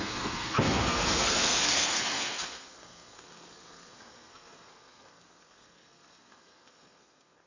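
A sudden loud rush of noise about half a second in that holds for about two seconds, then drops and fades away as a long hiss.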